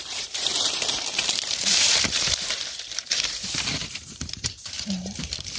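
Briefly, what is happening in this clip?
Dry fallen leaves crackling and rustling as hands rake through the leaf litter to pick bolete mushrooms from the forest floor.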